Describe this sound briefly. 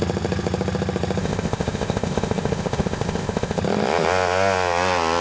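Honda Monkey Z50 with a 178cc Takegawa four-valve single-cylinder engine running steadily at low speed.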